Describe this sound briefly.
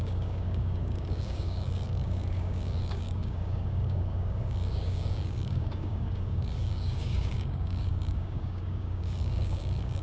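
Steady low hum of a fishing boat's engine, with short patches of hiss from wind and water coming and going over it.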